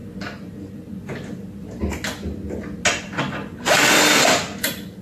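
Cordless drill-driver running for about half a second near the end, backing a screw out of a power wheelchair's gearbox housing. Before it come a few small clicks and knocks of the drill and parts being handled.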